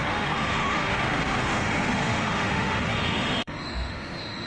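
Road traffic at a junction: a steady rush of engines and tyres that cuts off suddenly near the end, leaving a quieter background hum.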